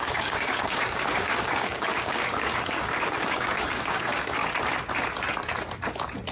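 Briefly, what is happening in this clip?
A small crowd applauding.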